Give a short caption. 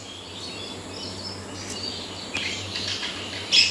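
Pet budgerigars chattering in a rapid, continuous stream of high chirps and warbles, the courtship chatter of a pair.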